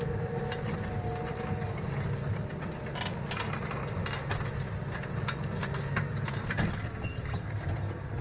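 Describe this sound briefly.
Mouldboard plough pulled through grass sward by a tractor, heard close from the plough frame: the tractor engine drones steadily under load while the plough bodies tear and turn the turf, with scattered clicks and cracks from soil and stones.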